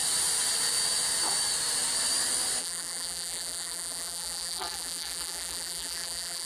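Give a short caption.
FQ777 Mantis toy quadcopter flying low, its small motors and propellers making a high-pitched whine that rises and falls in pitch as the throttle changes.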